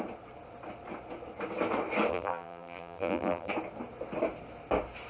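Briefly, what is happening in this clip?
Lid of a stainless steel pot of rice at the boil, rattling and clicking in irregular clusters as the boiling water lifts it, over a low steady hum.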